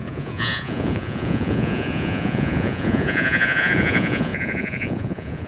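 Scottish Blackface sheep bleating: a short bleat about half a second in, then a longer wavering bleat from about two to five seconds, over a steady low rumble.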